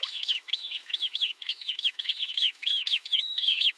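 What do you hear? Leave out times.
Great crested grebe juvenile begging calls.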